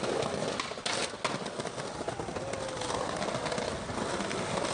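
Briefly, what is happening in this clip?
Skateboard wheels rolling over stone paving slabs, with sharp clacks of the board on the ground.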